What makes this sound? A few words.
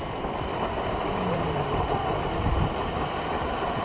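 waterfall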